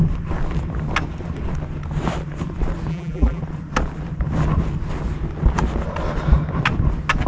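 A hiker's footsteps while walking, with irregular sharp clicks about a second apart over a steady low rumble of wind on the microphone.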